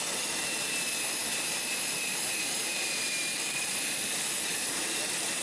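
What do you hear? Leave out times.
Corded electric drill spinning a wire cup brush against a metal roof drain bowl, scouring off rust: a high, steady motor whine over a rough scrape.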